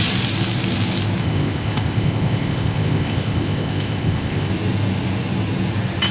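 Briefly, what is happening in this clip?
Shrimp and its juices sizzling steadily on a hot steel teppanyaki griddle.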